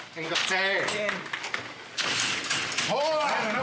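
Men's voices exclaiming and chattering excitedly, with a short hissing noise about halfway through.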